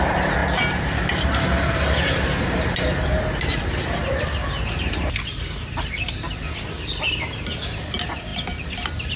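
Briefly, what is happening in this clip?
Metal spoon clinking and scraping on ceramic plates during eating, in short scattered clicks, with bird calls in the background.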